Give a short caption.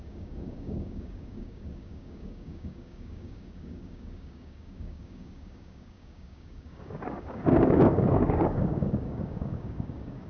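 Thunder over steady rain.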